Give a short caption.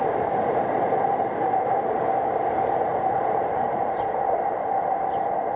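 Two Class 37 diesel locomotives, 37609 and 37611, working a Network Rail test train past at speed: engine and wheel-on-rail noise.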